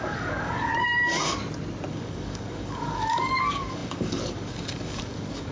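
A cat meowing twice: a longer call ending about a second in, then a shorter one about two and a half seconds in. A brief rush of breathy noise near the end of the first call is the loudest moment.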